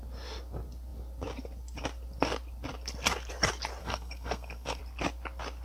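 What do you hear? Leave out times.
Close-up chewing of a crisp cube of pickled radish (chicken-mu).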